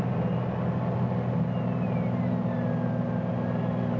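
Single-engine piston airplane's engine and propeller droning steadily. A faint falling whine comes in the middle, as the landing gear is being lowered for an approach stall.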